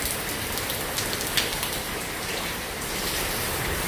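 Steady rain falling, with a few louder drops ticking now and then.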